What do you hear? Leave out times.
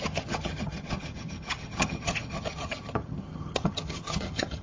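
Curved-tip X-Acto knife cutting thin sticky-back foam around the rim of a hole in a clear plastic case: a faint, irregular run of small scratches and clicks as the blade works its way around.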